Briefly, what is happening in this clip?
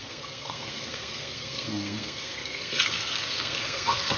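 Raw chicken pieces going into a hot pot of sautéed onions and ginger, sizzling in the oil.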